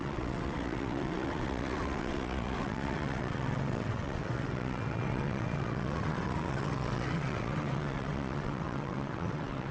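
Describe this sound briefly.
City street traffic noise.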